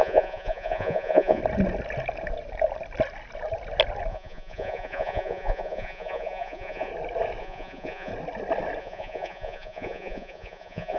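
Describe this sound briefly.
Muffled gurgling and sloshing of water around an underwater camera.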